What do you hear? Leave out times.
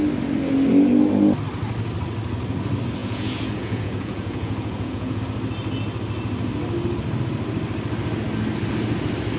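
Road traffic: car and motorcycle engines running and passing as a steady low rumble.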